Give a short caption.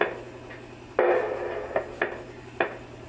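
Drum loop played through a Black Mamba 12-inch neodymium loudspeaker driver: a repeating beat.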